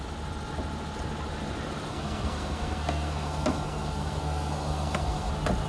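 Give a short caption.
Boat engine running steadily with a low hum, with a few sharp clicks and knocks scattered through.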